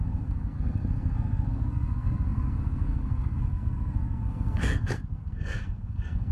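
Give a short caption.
V-twin cruiser motorcycles, an Indian Springfield Dark Horse and a Victory Hammer 8-Ball, idling at a stop with a steady deep rumble.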